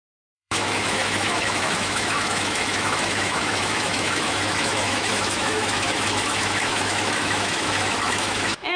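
Water gushing and bubbling in an aerated koi tank, a steady rush with a low hum under it, starting after about a second of silence. A woman's voice takes over near the end.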